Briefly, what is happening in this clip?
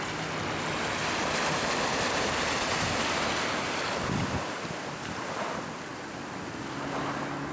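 Small sea waves washing in and out on a sandy beach.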